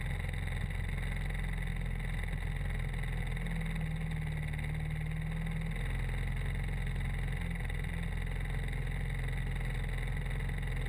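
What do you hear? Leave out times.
Briggs & Stratton World Formula kart engines, four-stroke singles, idling steadily.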